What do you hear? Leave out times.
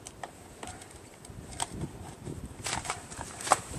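Plastic air cleaner cover being pushed into its slots on a Briggs & Stratton mower engine: a scattering of short plastic clicks and knocks.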